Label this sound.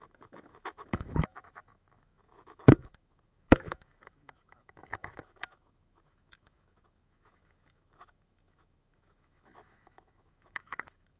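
fishing gear handling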